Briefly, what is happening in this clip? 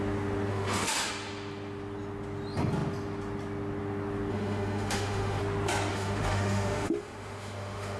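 Elevator sliding doors closing.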